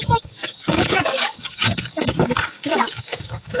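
A machete chopping through a whole plucked chicken on a wooden block, giving a series of irregular knocks, with voices in the background.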